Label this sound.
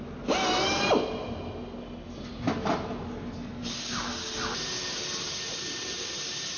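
power tool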